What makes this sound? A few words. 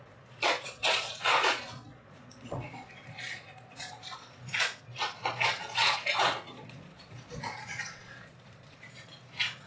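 card pack wrapper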